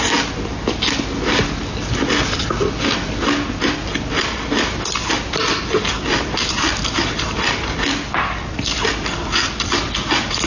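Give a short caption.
Frozen ice coated in matcha powder being bitten and chewed close to the microphone.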